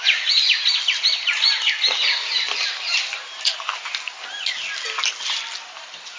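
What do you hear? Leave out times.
Small birds chirping and chattering without pause, mixed with scattered short clicks.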